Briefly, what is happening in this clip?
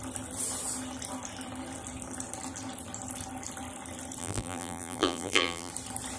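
Pot of rib soup boiling on a gas stove, a steady bubbling hiss under a low hum, with a few short clinks and knocks as a spoon and plastic containers are handled.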